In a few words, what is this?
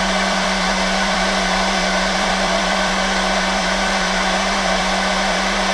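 heat gun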